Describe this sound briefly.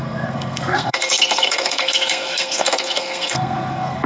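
A wooden spatula stirring a mashed tofu filling in a glass bowl.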